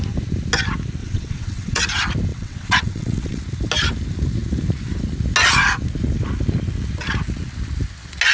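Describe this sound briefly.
Steel spoon scraping and stirring raw chicken pieces with onion on a large iron tawa, the meat sizzling as it starts to fry.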